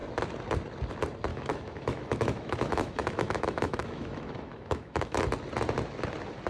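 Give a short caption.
Fireworks display.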